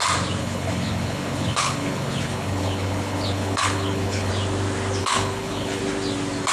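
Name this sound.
gunshot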